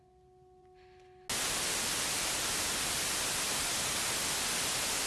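A faint steady tone, then a sudden cut about a second in to loud, steady TV static hiss.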